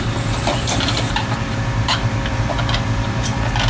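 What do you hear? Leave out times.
Irregular clicks, knocks and plastic rattles of a small terrier chewing and pushing a hard plastic wheeled GoBone toy.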